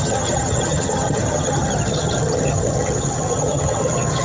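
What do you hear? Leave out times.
Outdoor pondside ambience: a steady high insect drone over a low rumble.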